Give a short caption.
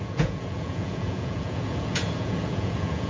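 Chopped aromatics frying in bubbling oil in a stainless steel wok over a gas burner, a steady sizzle. A metal spatula clinks against the wok a few times.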